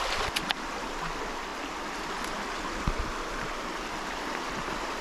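Shallow river running over a rocky bed, a steady rushing, with a few light knocks and clicks of sandalled footsteps on the river stones.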